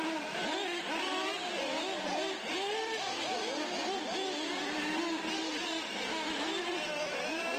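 Several nitro-powered 1/8-scale RC short course trucks and a buggy running laps, their small glow engines revving up and dropping back over and over in many overlapping rising and falling whines.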